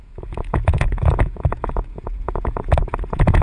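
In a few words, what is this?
mountain bike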